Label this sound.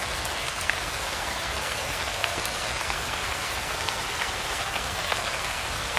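rain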